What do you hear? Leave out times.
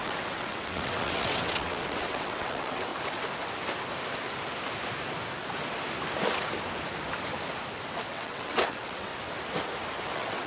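Sea waves washing against rocks.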